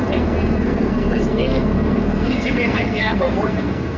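A man's voice talking over a steady low engine rumble.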